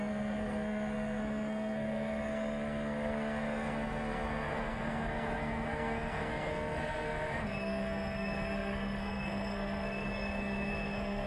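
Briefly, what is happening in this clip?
In-cockpit sound of a Porsche 911 GT3 R's flat-six racing engine under load. The revs climb steadily through the gears, and the pitch drops sharply at each gear change.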